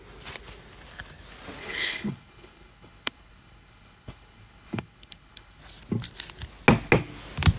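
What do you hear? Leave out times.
Trading cards and plastic sleeves being handled: soft rustles and a few sharp plastic clicks as a card is slid into a penny sleeve and top loader.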